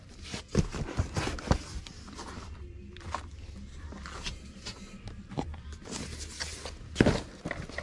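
Cardboard boxes being lifted and handled: irregular knocks, scuffs and rustles of cardboard, with the sharpest knock about seven seconds in.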